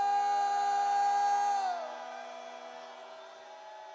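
A man's drawn-out shouted call through a microphone and PA, the traditional cry "암행어사 출두야" announcing a royal secret inspector, held on one steady pitch and then sliding down about two seconds in before trailing off with echo.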